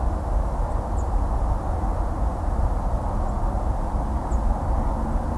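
Steady low rumble of a car's engine and tyres on the road, heard from inside the cabin while driving, with a few faint high chirps.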